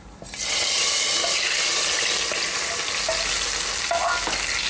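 Hot tadka oil with whole red chillies and cumin seeds poured into kadhi: a loud sizzle starts suddenly about half a second in and keeps going, while a ladle scraping the spices out of the frying pan gives a few short clinks.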